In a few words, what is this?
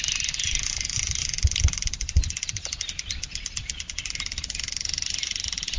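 fishing reel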